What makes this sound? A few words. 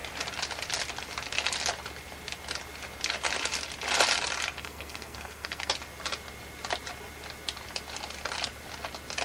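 rustling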